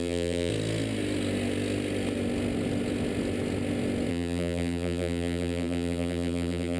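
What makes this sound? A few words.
go-kart engine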